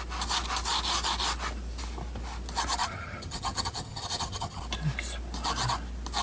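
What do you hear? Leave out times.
Graphite pencil sketching on paper on a clipboard: faint, scratchy pencil strokes in quick groups of short back-and-forth lines, with brief pauses between groups.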